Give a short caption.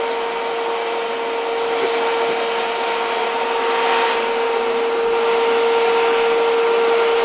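Canister vacuum cleaner running: a steady motor whine over rushing air, swelling and easing slightly as the nozzle is worked over sofa upholstery.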